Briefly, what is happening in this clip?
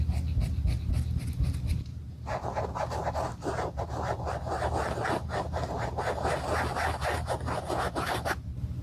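A metal spatula and a small brush scrape and dab black repair paste into the leather of a loafer's toe, faint scattered scratches over a low steady hum.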